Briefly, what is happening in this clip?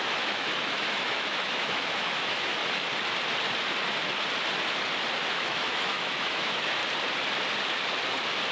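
Mountain torrent rushing over boulders in white-water rapids: a loud, steady rush of water.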